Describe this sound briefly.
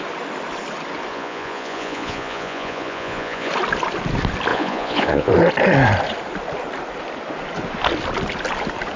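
River water flowing steadily.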